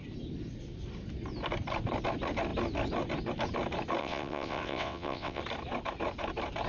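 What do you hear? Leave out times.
Hand-tool work on a plastic car bumper.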